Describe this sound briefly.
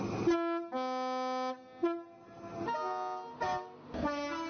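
British train two-tone air horns sounding in a rapid series of short blasts from several different trains, one clip after another, each often stepping between a higher and a lower note.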